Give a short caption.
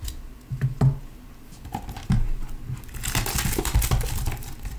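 Trading card packs and their wrapping being torn open and crinkled by hand.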